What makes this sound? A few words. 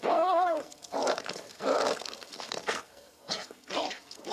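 dog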